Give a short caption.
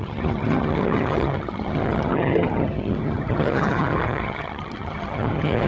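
Muffled, deep rumbling and sloshing of sea water heard through an underwater camera as a swimmer moves in a sea cave.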